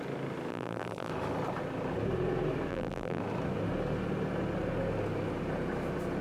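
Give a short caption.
Car driving slowly, heard from inside the cabin.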